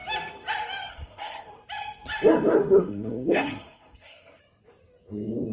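German Shepherd puppy yipping: a run of short high yips, about three a second, then louder, deeper barks about two and three seconds in, a pause, and more yipping near the end.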